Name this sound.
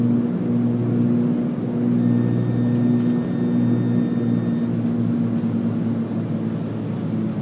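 airplane engine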